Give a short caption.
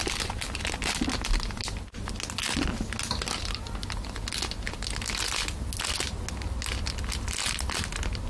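Clear plastic bags crinkling and rustling in irregular bursts as squishy toys are handled and squeezed inside them.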